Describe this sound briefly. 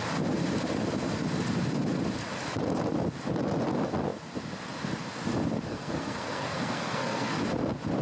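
Heavy ocean surf breaking and rushing around rocks, a continuous surging roar that swells and ebbs, mixed with gusting wind buffeting the microphone.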